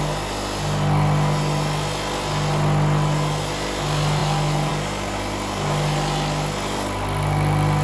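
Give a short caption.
Large electric polishing motor spinning a buffing wheel while an aluminium motorcycle footrest bracket, its anodizing stripped, is pressed against the wheel and polished.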